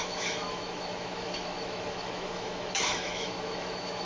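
Metal spatula clinking against a frying pan and plate while small pancakes are lifted onto the plate: two sharp clinks about three seconds apart, over a steady low hum.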